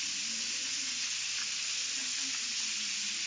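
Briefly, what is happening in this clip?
A cat chewing wet fish scraps from a plastic bowl: crackly, moist eating noises over a steady hiss.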